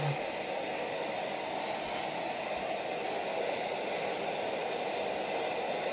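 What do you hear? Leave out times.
Pressurized MSR Simmerlite stove, converted to burn denatured alcohol, running at full flame under a pot: a steady, even rush of burner noise.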